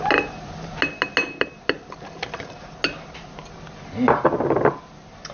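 Sliced jalapeño pieces tipped from a glass bowl into a glass jar: a scatter of sharp clinks and taps on glass, a few of them ringing briefly. The loudest knock, with a short rattle, comes about four seconds in.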